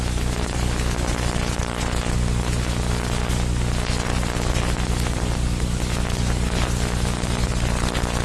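Crackling static and hiss over a steady electrical hum, with no program sound: the recording's audio has dropped out.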